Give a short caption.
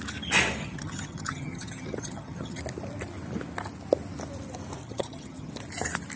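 Labrador retriever biting and chewing an apple.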